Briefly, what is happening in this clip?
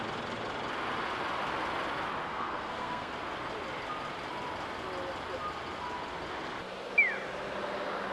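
City street ambience: a steady background hum.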